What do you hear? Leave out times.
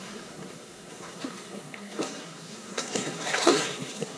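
Hooked crappie splashing and water trickling at the surface as it is reeled in to the boat, in irregular light splashes and clicks.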